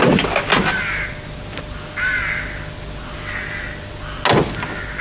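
A few knocks near the start, then a van door shutting with one sharp click about four and a half seconds in. In between, three faint cawing bird calls.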